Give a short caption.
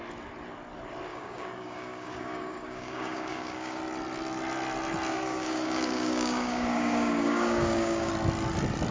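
Single-engine propeller plane flying overhead.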